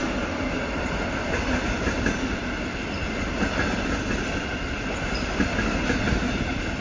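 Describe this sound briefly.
Red double-deck regional passenger train rolling past at moderate speed, a steady rumble of wheels on rail with occasional faint clicks.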